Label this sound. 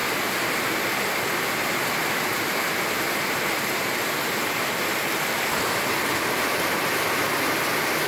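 rain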